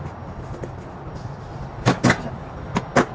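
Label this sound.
wooden door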